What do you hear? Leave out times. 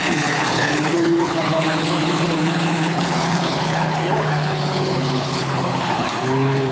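A pack of small four-cylinder Hornet-class compact cars racing on a dirt oval, several engines running hard at once in a steady, layered drone whose pitches rise and fall as the cars lift and accelerate through the turns.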